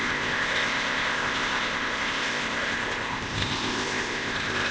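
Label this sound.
snowblower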